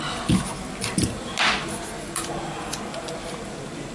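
A handful of light clicks and taps as a smartphone and its loose display module are handled on a silicone repair mat. The clicks come about five times in the first two and a half seconds, the loudest about one and a half seconds in.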